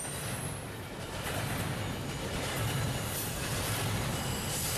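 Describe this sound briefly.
Double-stack intermodal well cars rolling past close by: a steady rumble and rhythmic clatter of steel wheels over the rails, with high metallic wheel squeals coming and going.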